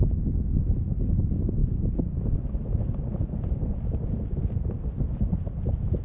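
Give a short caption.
Steady low rumble of wind buffeting the microphone while hanging beneath a parasail in flight.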